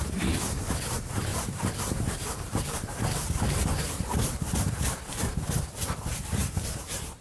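Writing and drawing on a board: a run of irregular taps and scrapes that thins out near the end.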